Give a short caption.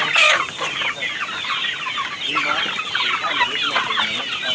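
A large flock of chickens clucking and chattering continuously, many birds calling over one another.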